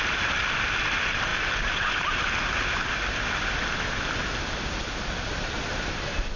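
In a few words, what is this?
applause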